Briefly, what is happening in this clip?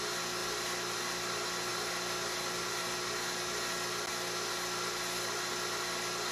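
7 CFM HVAC vacuum pump running steadily, pulling a deep vacuum on a sealed jar of water, a steady mechanical hum with a higher whine.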